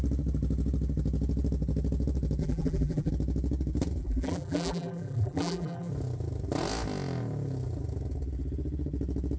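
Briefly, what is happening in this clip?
Polaris off-road vehicle engine idling steadily through a custom stainless twin-pipe exhaust.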